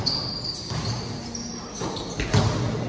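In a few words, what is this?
basketball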